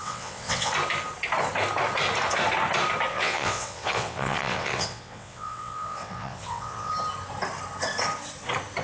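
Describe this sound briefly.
Komatsu PC200 excavator's diesel engine running through demolition, with repeated bursts of timber and rubble cracking and crashing down.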